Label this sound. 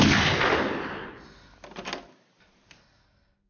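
door knocking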